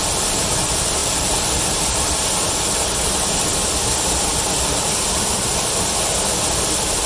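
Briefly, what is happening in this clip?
Waterfall heard close up, water falling onto rocks and splashing into a pool in a steady, even rush.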